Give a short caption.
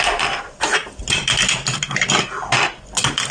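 Plastic Duplo bricks clicking and clattering as they are pressed together and handled: a quick, irregular series of clicks and knocks.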